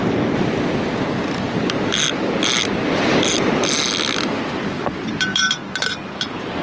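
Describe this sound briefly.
Ocean surf washing in steadily, with wind on the microphone.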